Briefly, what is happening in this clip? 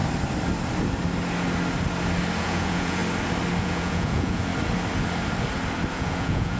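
Class 158 diesel multiple unit pulling away and running off down the line: its diesel engine running under the wheel-and-rail noise.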